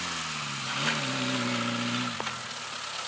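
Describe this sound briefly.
Suzuki Vitara's engine revving up and falling back over and over as it drives and spins its wheels through snow, with a few brief lulls.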